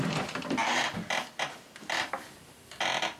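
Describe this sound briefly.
Handling noise from moving an iMac and its cables on a wooden desk.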